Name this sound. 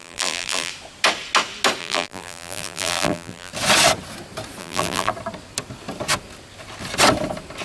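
hammering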